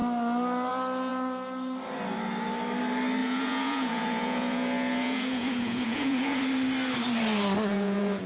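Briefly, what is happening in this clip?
Rally cars' engines revving hard, one car after another, with the pitch rising and falling through gear changes and lifts.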